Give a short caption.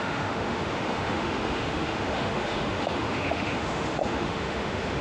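Steady rush of flowing river water.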